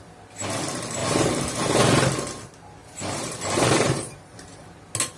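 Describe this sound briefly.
Domestic sewing machine stitching a fabric strip in three short runs, starting and stopping between them.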